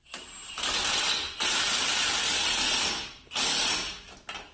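Power wrench spinning the large axle nut onto the front hub. It runs in a few loud spells, the longest holding steady for about a second and a half.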